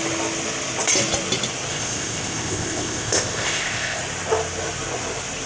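Steel spatula knocking against a metal kadai and a steel bowl as fried paneer cubes are scooped out: a few sharp metallic clinks over a faint steady sizzle of hot oil.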